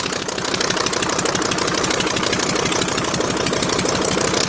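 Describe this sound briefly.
Five-cylinder radial engine of a 1941 Ryan PT-22 trainer running with a rapid, even beat as the plane taxis.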